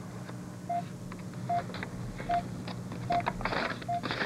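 Hospital patient monitor beeping steadily, one short tone about every 0.8 seconds, over a low hum. Paper rustles as it is handled, loudest about three and a half to four seconds in.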